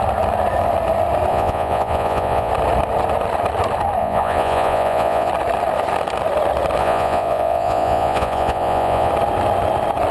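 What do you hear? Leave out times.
RC car's motor whining, its pitch rising and falling again and again with the throttle, over the steady rumble and hiss of its tyres on gravelly asphalt, picked up by a camera riding on the car.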